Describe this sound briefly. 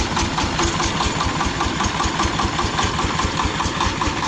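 Jiang Dong single-cylinder horizontal diesel engine on a homemade mini tractor, idling with a fast, even beat.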